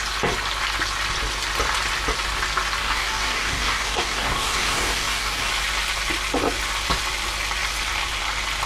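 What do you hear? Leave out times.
Chicken pieces sizzling steadily as they fry in ghee in a pot, the cooking liquid boiled away. A wooden spoon stirs them, with a few short knocks against the pot.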